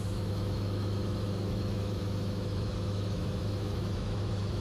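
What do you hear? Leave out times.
Wood-Mizer portable band sawmill running at a steady engine speed while sawing a poplar log.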